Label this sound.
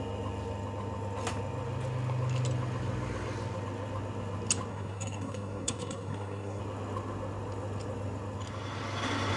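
lathe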